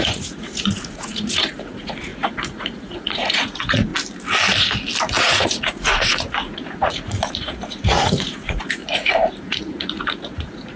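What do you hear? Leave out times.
Close-miked eating sounds: a person chewing mouthfuls of rice with fried onions, with irregular crunches, wet mouth clicks and smacks in clusters.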